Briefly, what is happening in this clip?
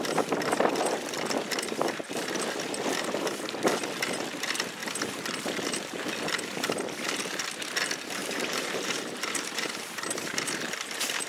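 Small open boat under way through choppy water: a steady dense rush of water splashing against the hull and wind noise, with a fast rattling texture.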